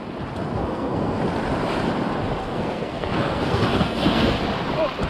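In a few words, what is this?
ocean waves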